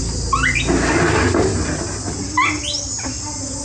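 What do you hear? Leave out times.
A steady high-pitched chorus of insects.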